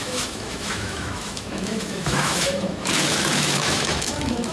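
Packaging rustling and crinkling as the boxed chair parts are handled, quieter at first and louder from about three seconds in with many short crackles.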